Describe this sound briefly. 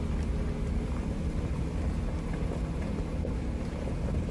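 2016 Jeep Wrangler Unlimited Rubicon's 3.6-litre V6 running steadily as it crawls along a dirt trail, heard from inside the cabin.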